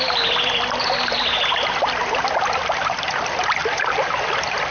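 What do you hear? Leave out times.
Shallow stream running over rocks, a steady trickling wash of water.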